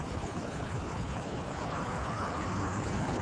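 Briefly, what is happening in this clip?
Steady road traffic noise from vehicles crossing the bridge, a continuous wash of sound with no clear single event.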